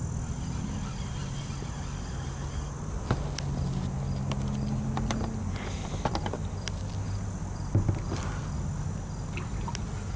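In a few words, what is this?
kayak paddle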